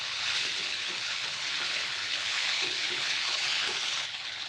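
Chopped radish leaves sizzling in hot oil in a metal kadhai while being stirred with a metal spatula. The sizzle is steady and eases a little about four seconds in.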